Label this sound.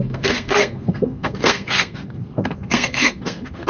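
hand tools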